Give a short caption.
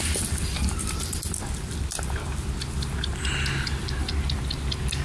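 Two newborn goat kids suckling at their mother's udder: irregular wet smacking and sucking clicks.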